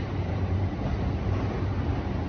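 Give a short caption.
JR E235 series 1000 electric train pulling out and accelerating past along the platform.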